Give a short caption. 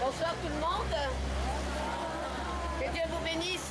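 Scattered voices of people talking over the steady low rumble of a motor vehicle's engine in street traffic.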